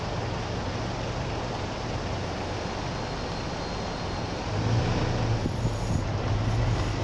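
Loud, steady vehicle and street noise: a rushing haze with a low hum underneath that grows louder about five seconds in.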